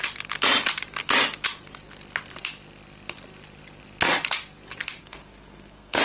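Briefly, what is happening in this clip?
Sharp metallic clicks and snaps from the action of a full-metal HFC C96 airsoft gas pistol, its hammer and parts worked by hand.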